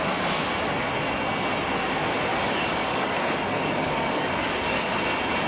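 Jet turbine noise: a steady rushing noise with several high, steady whining tones over it.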